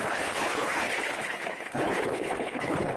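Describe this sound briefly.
A big pour of small plastic pieces tipped out of a cardboard box, clattering onto a concrete floor as a dense crackle of many small hits.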